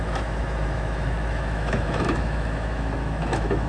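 Yanmar ViO70 mini excavator's diesel engine running steadily while it digs and swings soil, with a few short knocks from the bucket and arm about two seconds and three and a half seconds in.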